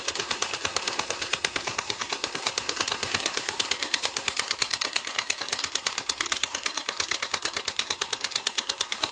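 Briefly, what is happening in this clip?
Stationary single-cylinder diesel engine of a tubewell running steadily under load, its exhaust giving a rapid, even knocking, while driving the pump by a flat belt. Pumped water rushes from the delivery pipe beneath it.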